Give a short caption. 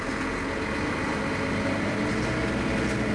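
Mercedes-Benz Citaro Facelift city bus idling at a standstill, its rear-mounted engine giving a steady drone.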